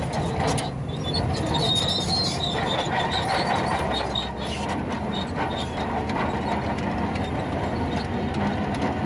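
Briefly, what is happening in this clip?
Crawler bulldozer at work: the diesel engine runs under a steady mechanical noise while the steel tracks squeal in several stretches, the level swelling and falling as it moves.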